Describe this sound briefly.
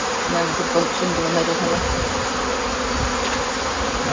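A disturbed swarm of honey bees in the air, many wings making a steady hum.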